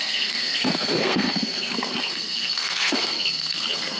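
Night insects calling: a short, regular chirp about twice a second over a steady high drone. A few clicks and knocks from handling at the charcoal grill come through, most of them about a second in.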